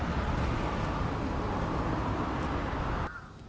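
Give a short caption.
Car engine running with street noise, the low engine rumble slowly fading as the car pulls away.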